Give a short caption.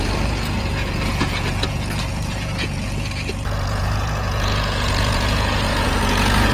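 A sharp knock.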